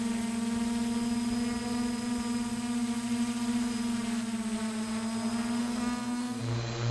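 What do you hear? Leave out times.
Multirotor camera drone's motors and propellers whining steadily, the pitch wavering slightly as it manoeuvres.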